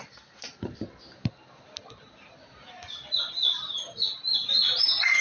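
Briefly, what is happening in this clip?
Belgian Malinois dogs whining and whimpering in their kennel cages, in three bouts of high, broken calls, with scattered short clicks and knocks between them.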